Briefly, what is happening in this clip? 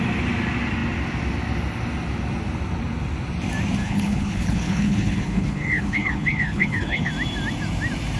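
Heavy trucks' diesel engines running as they pull across the plaza, a steady low rumble.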